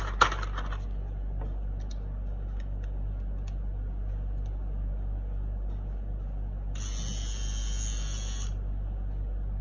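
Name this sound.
facial hair trimmer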